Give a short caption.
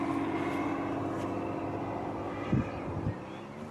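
Radio-controlled P-51 Mustang scale model flying overhead, its motor and propeller droning steadily.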